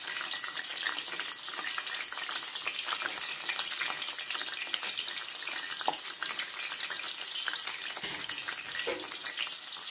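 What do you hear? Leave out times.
Green capsicum (bell pepper) rings deep-frying in hot oil: a steady, dense sizzle and crackle, with a few sharp clicks scattered through it.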